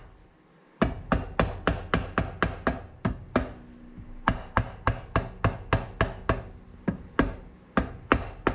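Rubber mallet tapping a TRD supercharger's housing, a steady run of light, sharp taps about three or four a second with a brief pause about half a second in. The housing is being knocked evenly down over its locating dowels and studs to seat it on the supercharger case.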